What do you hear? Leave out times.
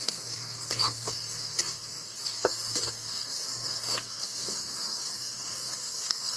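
Onions, garlic and tomato sizzling in hot oil in a black iron kadhai, a steady hiss, with a metal spatula scraping and clicking against the pan as it stirs.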